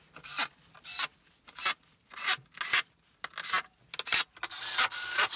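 Cordless drill driver set to its lowest torque, driving screws into plastic threads with its clutch clicking off in a string of short rasping bursts, which come closer together in the second half.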